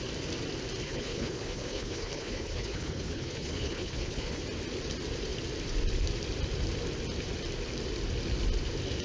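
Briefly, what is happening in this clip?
Heavy thunderstorm downpour, a steady rush of rain.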